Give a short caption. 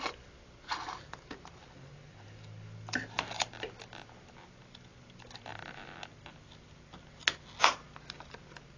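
Scattered clicks and short scrapes as a small screwdriver pries the metal top cover off a Fujitsu 2.5-inch laptop hard drive and the drive case is handled on a wooden bench.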